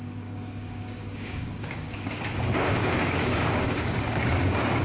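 Quail egg boiling and shelling machine running with a steady hum, then about two and a half seconds in a sudden loud rush as water and boiled quail eggs pour from its drum into a plastic crate.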